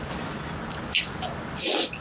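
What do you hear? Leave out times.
Close-up eating sounds: wet chewing clicks and mouth smacks while soup is ladled into a spoon.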